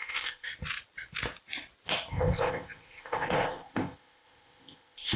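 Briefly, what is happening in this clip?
Scissors snipping through strap webbing.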